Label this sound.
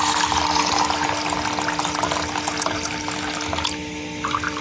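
water pouring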